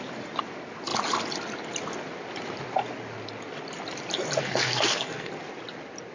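Shallow river water trickling over rocks, with two brief splashes, one about half a second in and one around four and a half seconds in.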